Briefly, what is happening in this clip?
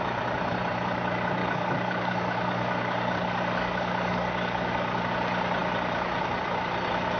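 Volvo VNL 760 semi-truck's diesel engine idling: a steady, even hum that does not change.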